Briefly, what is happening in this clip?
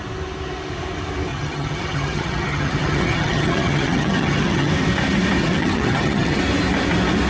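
Coal train hopper wagons rolling past on jointed track with a steady clatter.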